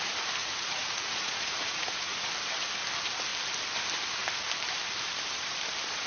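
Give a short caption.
Steady rain falling: a dense, even hiss of drops, with scattered sharper ticks of single drops.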